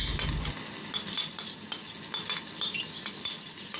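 Marinated beef liver and masala frying in oil in a wok, with a faint crackle of small irregular pops.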